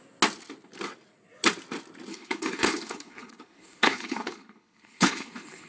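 Plastic wrestling action figures being knocked together and against the toy ring: a string of sharp clacks and knocks, about one a second, with a quick cluster near the middle.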